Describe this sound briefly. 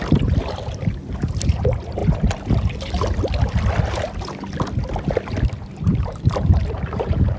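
Small waves slapping and gurgling irregularly against the plastic hull of a sit-on-top kayak.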